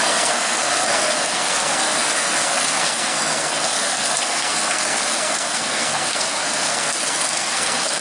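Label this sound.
hail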